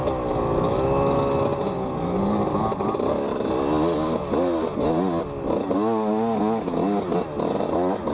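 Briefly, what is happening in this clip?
Enduro motorcycle engine, heard from on the bike while riding a forest trail.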